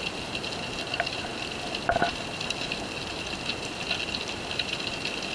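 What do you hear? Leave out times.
Underwater ambience heard through an action camera's waterproof housing: a faint steady hiss with a high crackle, broken by a few sharp knocks.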